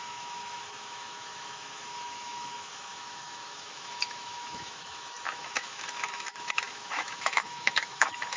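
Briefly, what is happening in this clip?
Workshop handling sounds.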